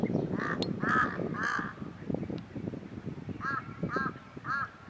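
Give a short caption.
European bee-eaters calling: two runs of three short rolling calls.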